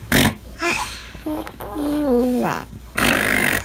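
A young baby vocalizing: short cooing sounds that glide and step down in pitch in the middle, set between two breathy, noisy bursts, one near the start and one near the end.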